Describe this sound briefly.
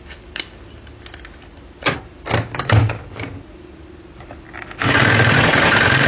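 Plastic building blocks and track pieces clicking and knocking as they are snapped together.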